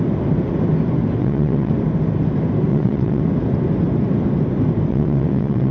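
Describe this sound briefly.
Steady cabin noise inside a Boeing 737-800 on descent with its flaps extended: airflow over the wing and the CFM56-7B engines making an even, low rushing hum.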